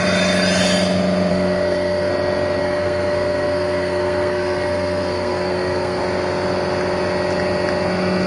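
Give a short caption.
Welhome 510 two-group espresso machine pumping water through the coffee while brewing espresso shots.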